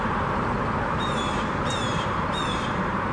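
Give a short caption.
A bird calling repeatedly.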